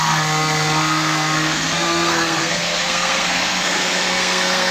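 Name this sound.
power tool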